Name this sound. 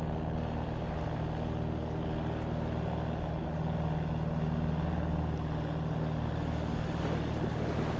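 boat engine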